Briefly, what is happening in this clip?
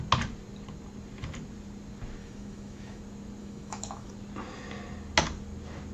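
Computer keyboard typing: faint, irregular keystrokes in short runs with pauses between.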